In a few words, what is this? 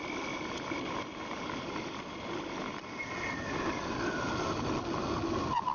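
lathe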